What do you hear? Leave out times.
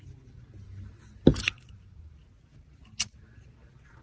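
Scissors snipping at pre-looped chenille yarn: about five short, sharp clicks.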